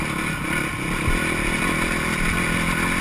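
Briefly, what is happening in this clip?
Dirt bike engine running under load as the bike climbs a rocky trail, heard from on board.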